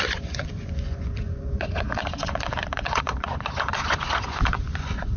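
Hard plastic clicking and rattling as toy wheels are pushed onto a toy excavator's metal axles and the toy is handled: a few clicks at first, then a quick irregular run of clicks from about two seconds in.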